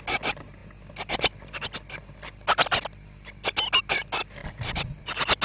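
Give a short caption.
Nearly grown blue tit nestlings scrabbling and shuffling in a wooden nest box, close to the microphone: long bursts of rapid scratchy rustling and scraping.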